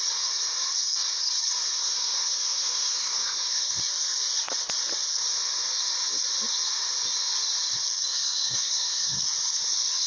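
Steady, loud hiss, with a few faint clicks and soft knocks in it.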